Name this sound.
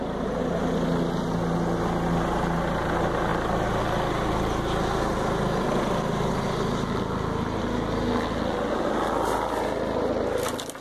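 helicopter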